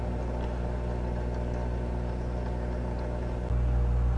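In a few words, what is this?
water pump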